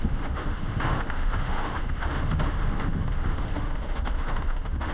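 Wind buffeting the microphone of a helmet-mounted camera, mixed with the crunch and rattle of mountain bike tyres rolling fast over loose rocky gravel. A steady, dense noise with a heavy rumble.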